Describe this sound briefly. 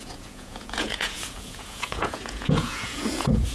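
Pages of a stapled paper booklet being turned and pressed flat: paper rustling.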